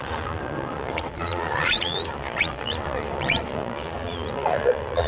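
Patagonian maras squeaking: a series of short, high-pitched calls, about one every second, over a steady outdoor background.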